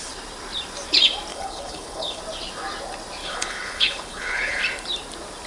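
Small birds chirping, short high falling chirps repeating every half second or so, one louder chirp about half a second in.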